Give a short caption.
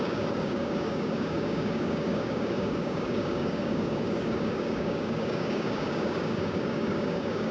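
Rushing water of a river running high and fast over rocks, a steady roar-like hiss with no breaks.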